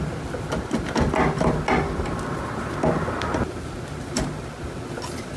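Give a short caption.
Light metallic clicks and clacks as a Honda TRX400EX flywheel, with its starter clutch, is turned and pushed by hand onto the crankshaft to line its slot up with the Woodruff key and seat it on the starter gear.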